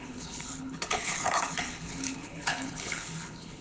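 Serving spoon scraping and clinking against the pot and plate while tuna salad is spooned onto tostadas: a few short, sharp clicks and scrapes about halfway through.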